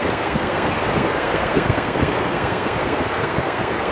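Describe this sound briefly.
Small sea waves breaking and washing up onto a shallow sandy shore: a steady, unbroken rush of surf with small swells in loudness as each wave comes in.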